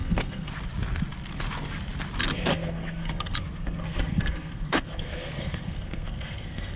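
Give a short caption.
Footsteps on a dirt trail while walking uphill, over a steady low rumble of wind on the microphone, with a few sharp clicks and knocks scattered through.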